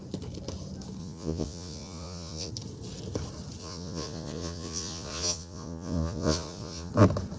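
Fingers pressing and rubbing a leather-like adhesive kick mat onto a plastic car door panel: scattered faint scrapes and light taps, with one louder thump near the end.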